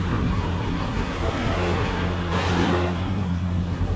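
Surf washing onto a beach, swelling into a louder rush about halfway through, over a steady low hum.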